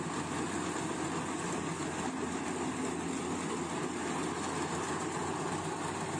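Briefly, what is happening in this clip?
Yanmar AW70V rice combine harvester's diesel engine running steadily under load while the machine cuts and threshes rice, with a dense mechanical clatter over the engine note.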